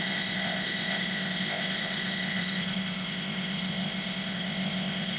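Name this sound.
milling machine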